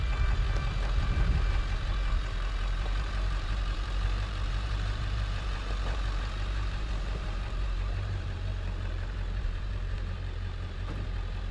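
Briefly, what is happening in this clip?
Old pickup truck's engine running steadily at low speed as it is driven on a rough road.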